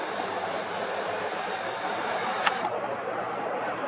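Steady low hiss of outdoor background and microphone noise, with a single sharp click a little before three seconds in.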